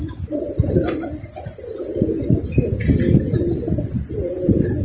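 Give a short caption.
A flock of domestic pigeons cooing, many low coos overlapping throughout.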